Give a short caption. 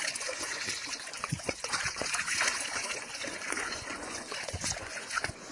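Water splashing and trickling from a garden hose into a shallow paddling pool as a dog snaps at the stream, with scattered sharper splashes.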